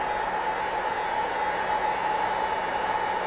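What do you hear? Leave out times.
Handheld heat gun running: a steady rush of blown air with a constant whine.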